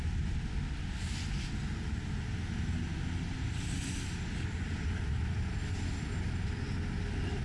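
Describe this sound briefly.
City street traffic: a steady low rumble of cars driving past.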